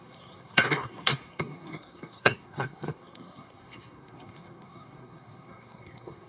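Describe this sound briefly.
Wood campfire crackling with scattered pops.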